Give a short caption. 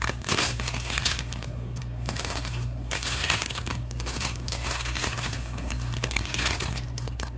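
Clear plastic packets of diamond-painting drills crinkling in irregular bursts as they are handled and turned over, over a faint steady low hum.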